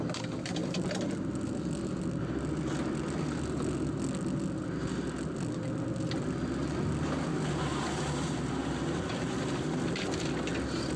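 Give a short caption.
Land Rover Defender engine running at low speed while the vehicle crawls over rough, muddy off-road ground, heard from inside the cab.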